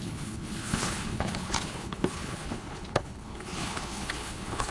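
Camera handling noise: soft rustling with several light clicks and knocks, the sharpest about three seconds in, over a faint steady hum in a small quiet room.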